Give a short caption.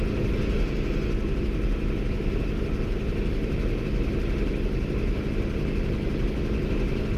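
Bell 47 helicopter's piston engine and rotor running steadily at flight power during the climb-out, heard from inside the doorless cabin. It is loud and even throughout, a constant engine tone over the rush of air.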